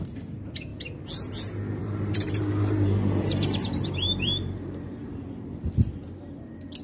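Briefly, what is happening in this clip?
Domestic canary singing: fast chirps and rapid trills, broken into phrases with short pauses.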